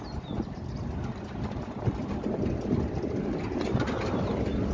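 Open safari jeep driving fast on a forest road: a steady rumble of engine and wind that grows a little louder near the end. A few short, high bird chirps sound over it.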